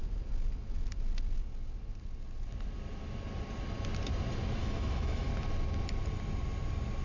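Road and engine noise heard from inside a moving car: a continuous low rumble. A few light clicks sound over it, and a faint steady whine comes in about three seconds in.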